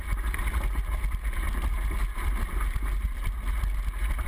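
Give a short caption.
Mountain bike riding fast over a rough dirt trail, heard through a handlebar-mounted action camera's waterproof housing: a loud, steady low rumble of wind and trail vibration, with many small knocks and rattles from the bike over bumps.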